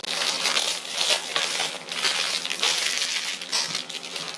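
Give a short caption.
Clear cellophane treat bag and wrapped candies crinkling as candy is dropped in and the bag is twisted shut.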